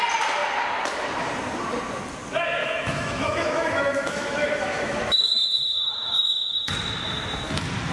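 Basketball game in an echoing gym: players' and spectators' voices calling out over a basketball bouncing on the hardwood floor. A little past the middle, a steady high whistle blast lasts about a second and a half.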